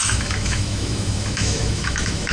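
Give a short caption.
Hands handling a small diecast metal toy car: scattered light clicks and taps of the body, plastic parts and wheels, coming in several short clusters over a faint low hum.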